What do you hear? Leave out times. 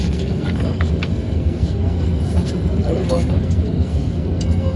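Steady running rumble of a Tokaido Line train, heard from inside a double-decker Green car.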